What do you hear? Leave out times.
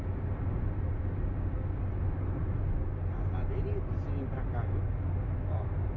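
Steady road and engine noise inside a moving car's cabin at highway speed, with a strong low drone.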